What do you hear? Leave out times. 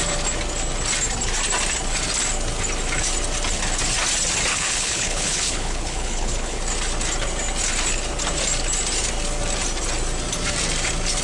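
Kverneland mouldboard plough cutting through stony soil: stones and earth scraping and clinking against the steel shares and mouldboards in a constant crackling rattle, with a steady tractor engine hum underneath.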